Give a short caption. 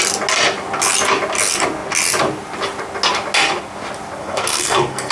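Hand ratchet wrench clicking in short strokes as the rear main bearing cap bolts on a Holden V8 block are tightened down, crushing the rope rear main seal into place.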